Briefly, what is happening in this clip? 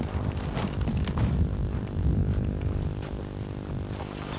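An engine running steadily, a low even hum with some rumble underneath.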